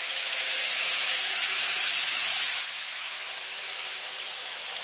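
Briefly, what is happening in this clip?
N-gauge model electric train running on plastic-roadbed sectional track: a steady hiss of wheels on the rails with a faint motor hum.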